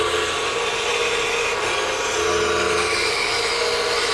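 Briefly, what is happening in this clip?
Scroll saw running, its reciprocating blade cutting through a photo-mounted wooden board with a steady rasping noise.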